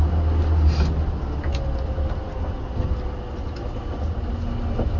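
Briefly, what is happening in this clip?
Motorhome driving slowly on a gravel dirt road, heard from inside the cab.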